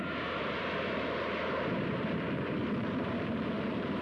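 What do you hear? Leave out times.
Aircraft flying over.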